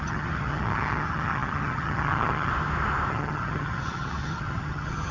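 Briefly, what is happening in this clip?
Steady low rumble of open-air background noise with faint distant voices.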